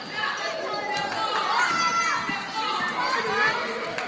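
A basketball bouncing on a gym floor, several sharp knocks, amid several people's overlapping voices.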